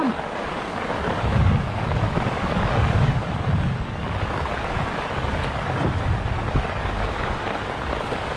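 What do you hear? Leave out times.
Heavy rain pouring onto open water and a wooden outrigger boat: a dense, steady hiss, with low rumbling now and then.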